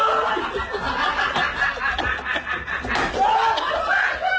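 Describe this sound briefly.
Sharp smacks of blows landing on a person's body.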